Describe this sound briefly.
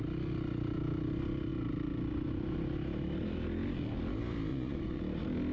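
Single-cylinder four-stroke 450cc dirt bike engine being ridden, its revs rising and falling again and again.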